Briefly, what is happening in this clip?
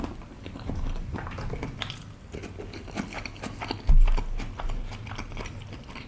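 Close-miked chewing and biting of grilled meat and prawns, with many short clicking crunches. A few dull low thumps stand out.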